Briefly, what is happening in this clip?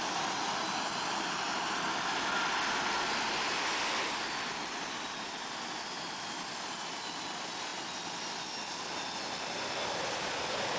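EA-6B Prowler's two J52 turbojet engines running on a carrier catapult: a loud, continuous jet rush with whining turbine tones that glide in pitch.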